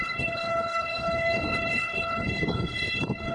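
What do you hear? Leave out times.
Federal Electric Type B rotating outdoor warning siren sounding a full-alert signal: one loud, steady tone held at a constant pitch.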